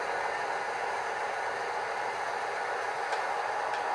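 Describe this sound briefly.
Sound decoders in two model diesel locomotives playing diesel engine sound through their small speakers: a steady hum as the pair runs together as a consist.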